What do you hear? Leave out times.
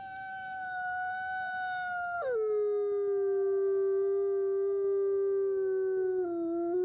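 A wolf howling: long, held notes that slide down in pitch.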